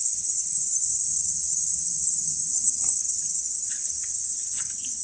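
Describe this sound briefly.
Cicadas singing in trees.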